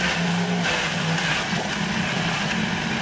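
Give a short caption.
2015 Yamaha R1's crossplane inline-four engine while riding.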